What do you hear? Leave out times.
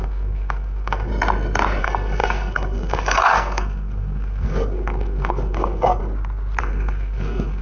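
Irregular knocks, thuds and clicks, with about seven louder ones spread through, over a steady low hum.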